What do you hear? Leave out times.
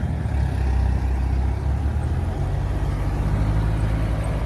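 Kubota DC-105X rice combine harvester's diesel engine and machinery running steadily at close range.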